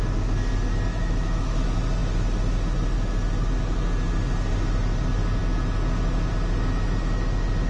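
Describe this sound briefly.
Helicopter in flight heard from inside its cabin: a steady, loud drone of rotor and engine, with faint steady whining tones above it.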